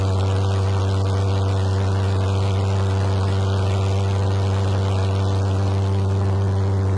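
Valveless pulsejet engines on a go-kart running at full power: a loud, steady drone held at one pitch.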